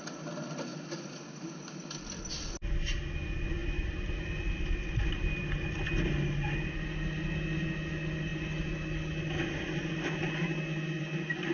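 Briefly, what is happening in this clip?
Natural-gas automated side-loader garbage truck running close by.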